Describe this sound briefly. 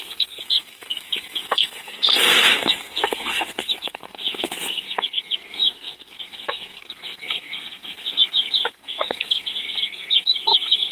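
A brood of young chicks peeping continuously, many short high cheeps overlapping.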